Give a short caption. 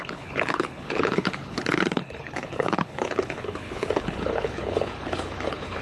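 Goat nibbling and nuzzling right on the camera microphone.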